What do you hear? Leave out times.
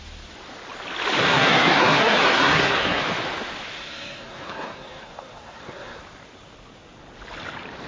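Small waves breaking and washing up a sandy beach.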